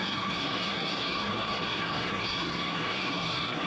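Vertical barrel-drilling machines running steadily while shotgun barrels spin and drills bore into them: an even machine drone with a thin, steady high whine on top.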